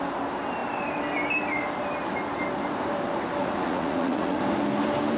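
Merseyrail Class 507 electric multiple unit rolling along the platform past the listener. A low steady hum comes in about three and a half seconds in and grows louder toward the end.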